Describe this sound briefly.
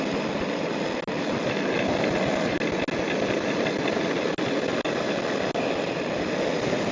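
A hand-held pad rubbing against the inside of a large ash bowl as it spins on a wood lathe, a steady rushing friction noise over the lathe motor's hum.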